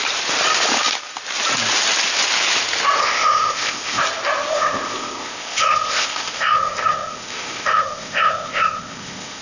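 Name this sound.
canine bark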